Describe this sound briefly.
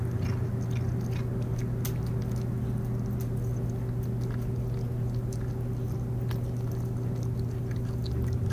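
A cat chewing wet cat food from a plastic bowl, with many small wet clicks, over a steady low hum.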